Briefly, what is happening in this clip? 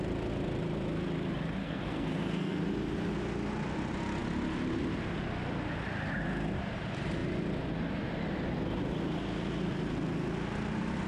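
A Rimo rental kart's 13 hp engine at racing speed through a lap, its pitch repeatedly rising under throttle and falling off into the corners.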